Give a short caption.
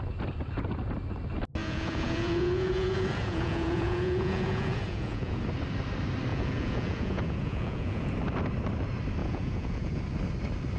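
Motorcycle ridden at highway speed, heavy wind noise over the engine.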